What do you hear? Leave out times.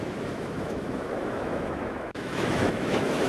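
Loud, steady rushing noise of wind and surf.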